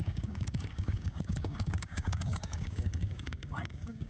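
Hooves of a pack of horses galloping and jostling on hard dirt ground: a rapid, irregular patter of hoofbeats over a low rumble.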